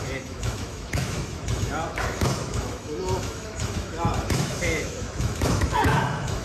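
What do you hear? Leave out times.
Boxing gloves smacking focus mitts during pad work.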